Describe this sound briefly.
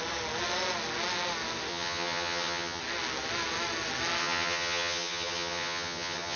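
An octocopter's eight electric motors and propellers running in flight overhead: a steady buzzing whir made of several pitches that waver up and down as the motors change speed.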